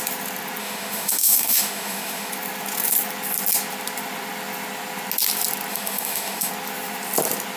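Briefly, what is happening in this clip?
Dry, papery garlic skins crackling and rustling as cloves are peeled by hand and with a paring knife: short, irregular crackles, some a little louder than others. A steady hum runs underneath.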